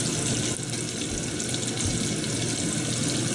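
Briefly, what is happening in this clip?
Chicken karaage deep-frying in a pot of hot oil.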